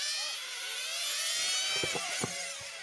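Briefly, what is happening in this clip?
Several 1/10-scale nitro touring cars' small glow-fuel engines, high-pitched and overlapping, rising and falling in pitch as the cars accelerate and brake around the track. A few short sharp clicks are heard along with them.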